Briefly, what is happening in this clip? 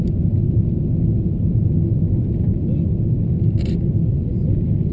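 Cabin noise of a Boeing 777-200ER on approach: a steady low rumble of its engines and the airflow, heard from a window seat over the wing.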